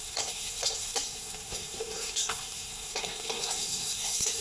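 Metal spatula scraping and clicking against a metal kadai as fried hilsa pieces are lifted out onto a metal plate, several irregular taps over a faint sizzle of frying oil.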